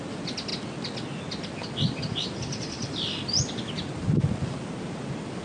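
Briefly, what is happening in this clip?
Songbirds singing in trees and shrubs.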